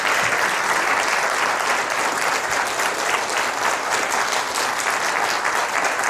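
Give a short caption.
Studio audience applauding steadily.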